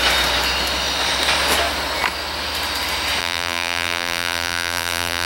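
Siemens SC-44 Charger-led passenger train rolling past, with a steady low diesel engine hum and the noise of the wheels on the rails. A few sharp clicks of wheels crossing rail joints, the loudest about two seconds in.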